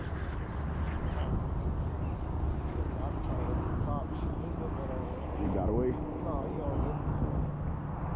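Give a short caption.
Wind buffeting the microphone in a continuous low rumble.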